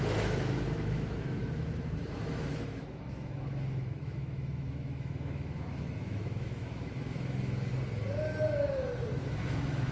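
A motor engine running steadily with a low hum, with one short tone that rises and falls about eight and a half seconds in.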